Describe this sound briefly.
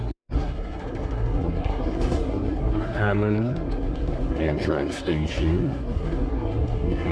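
Steady low rumble of a moving Amtrak passenger train heard from inside the coach, with other passengers' voices in the background.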